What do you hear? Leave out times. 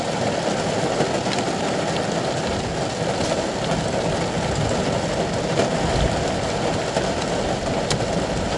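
Heavy rain falling steadily on the roof and windscreen of a ute, heard from inside the cab as an even, dense hiss and patter.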